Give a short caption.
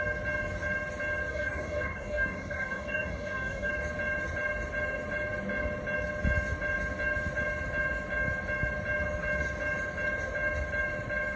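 Loaded container freight wagons rolling past over a level crossing: a steady low rumble of wheels on rail, with a few heavy wheel thumps. Over it runs a steady ringing of several high pitches that does not change.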